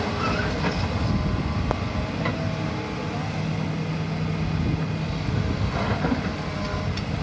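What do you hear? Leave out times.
Fiat Kobelco EX355 crawler excavator's diesel engine running, its note rising and falling under hydraulic load as it digs and swings, with scattered knocks and clatter of gravel in the bucket.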